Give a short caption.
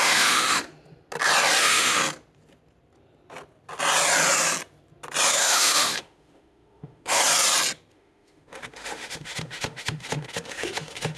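Plastic card scraping thick frost off a freezer's inner wall.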